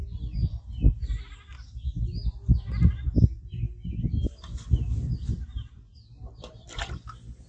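An animal bleating several times with short, quavering calls, over low thumps and rustling close to the microphone; a short rush of noise near the end.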